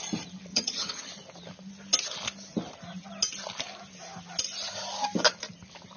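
Flat metal spatula stirring chicken curry in a metal cooking pot, knocking and scraping against the pot about once every second or so, over a steady hiss.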